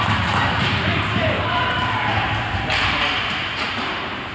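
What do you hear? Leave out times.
Youth ice hockey game sounds in an arena: voices shouting and calling out across the rink, with scattered sharp clacks and thuds of sticks, puck and boards.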